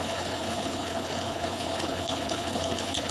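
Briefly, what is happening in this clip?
Electric fan running with a steady hum.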